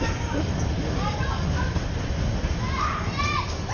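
Dodgem ride: riders and children shouting and calling out over a steady low rumble, with a cluster of high shrieks near the end.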